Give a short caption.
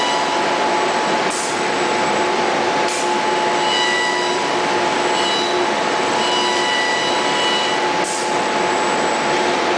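CNC laser sail-cutting machine at work.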